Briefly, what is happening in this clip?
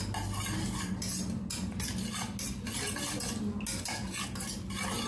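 Metal spoon briskly stirring a wet mix of beaten egg, chopped onion and tomato in a stainless steel bowl.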